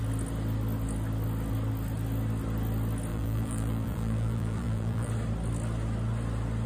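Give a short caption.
Outboard motor of a launch running steadily at an even speed, a constant low drone.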